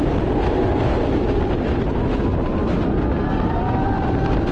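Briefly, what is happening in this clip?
Kumba, a Bolliger & Mabillard steel roller coaster, heard from onboard: the train rumbles steadily along the steel track.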